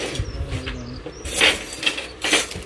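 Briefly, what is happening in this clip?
Metal clattering and clanking as a wire barbecue grill and metal tools are handled, a few sharp knocks with a brief ring.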